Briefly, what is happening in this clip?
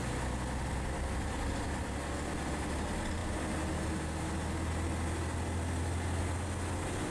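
Scania N113 bus with a Voith automatic gearbox heard from inside the saloon on the move: a steady low engine rumble with a drivetrain whine.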